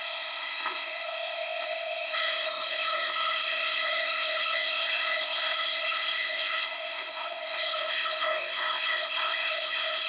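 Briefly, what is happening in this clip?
A corded circular saw spins up with a rising whine and cuts through a plywood panel.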